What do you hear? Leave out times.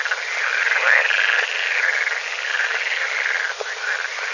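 A chorus of many pond frogs croaking together, their calls overlapping in a continuous din.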